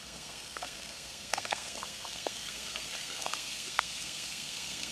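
Hot iron kadai of freshly cooked crab podimas, just off the wood fire, sizzling: a steady hiss with scattered light crackles, a small cluster about one and a half seconds in and a sharper pop about four seconds in.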